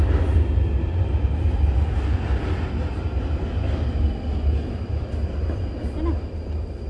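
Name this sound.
subway train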